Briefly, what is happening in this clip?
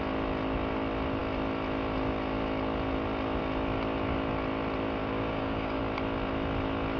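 VéloSoleX moped's small two-stroke engine running steadily under way.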